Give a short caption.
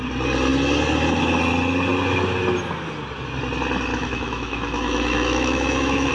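Caterpillar D6R XL crawler bulldozer's diesel engine running under load.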